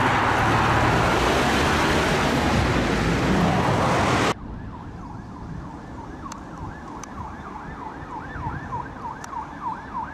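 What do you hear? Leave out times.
Police car sirens: a rapid yelp siren sweeping up and down.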